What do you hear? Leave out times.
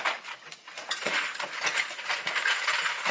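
Many quick metallic clicks and clinks of cast lead bullets and brass cases being handled at a Dillon 650 progressive reloading press.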